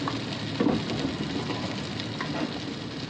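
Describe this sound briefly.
Masala-coated fish pieces shallow-frying in oil in a small frying pan: a steady, quiet sizzle with a few light clicks.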